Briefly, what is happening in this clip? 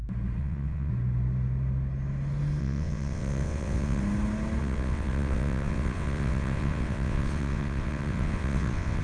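BMW 335i's N54 twin-turbo inline-six, with catless downpipes and a Borla exhaust, pulling hard under acceleration, its note rising steadily in pitch.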